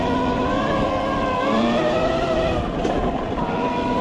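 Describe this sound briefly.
Electric e-bike's motor whining, its pitch rising and falling as the speed changes, over steady wind and tyre noise.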